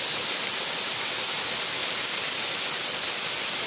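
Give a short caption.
Waterfall cascading down stepped rock ledges: a steady, even rush of falling water.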